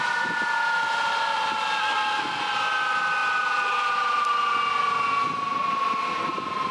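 F-4 Phantom II's J79 turbojet engines whining, the pitch gliding slowly and steadily downward as they spool down.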